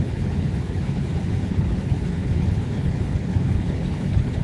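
Airliner cabin noise as the plane rolls along the ground: a steady low rumble of the engines and wheels heard through the fuselage.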